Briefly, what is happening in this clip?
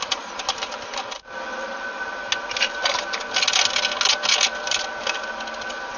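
Thin plastic reflector sheet of an LED TV backlight crackling and rustling as it is handled and lifted, with scattered clicks in clusters. A faint steady hum of several tones sits underneath.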